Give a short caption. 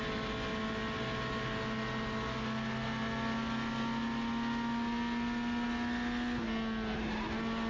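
Race car engines running hard at steady high revs during a heat race.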